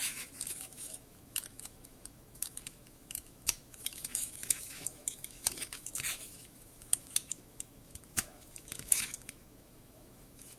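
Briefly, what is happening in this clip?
Handling noise from a plastic USB card reader and a microSD card: scattered small clicks and taps with a few brief scraping, rustling stretches.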